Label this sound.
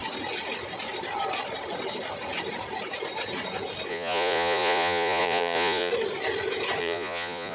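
lathe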